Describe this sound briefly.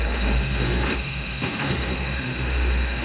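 Pen-style Dremel rotary tool running steadily with a high whine as its bit drills small window holes into a plastic model hull.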